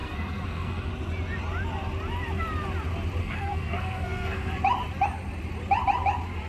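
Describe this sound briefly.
Slow-moving parade vehicles with a steady low engine rumble, under crowd chatter and short shouts.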